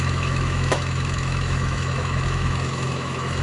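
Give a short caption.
Engine of a tracked log splitter running steadily as logs are split, its deep low note dropping away and coming back several times. A few sharp knocks stand out above it.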